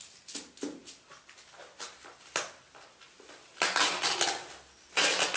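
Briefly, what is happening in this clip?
A cardboard box being opened and unpacked by hand: a few taps and scrapes.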